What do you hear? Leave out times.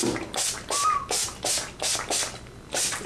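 A hand-held spray bottle spritzing onto braided hair.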